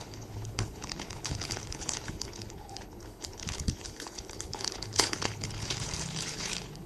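Thin clear plastic bag crinkling and crackling as it is opened and pulled off a remote control, in irregular sharp crackles with a denser rustle near the end.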